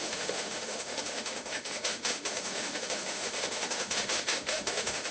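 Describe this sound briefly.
Wire whisk beating a thin liquid pudding mixture in a glass mixing bowl.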